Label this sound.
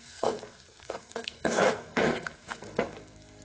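stirring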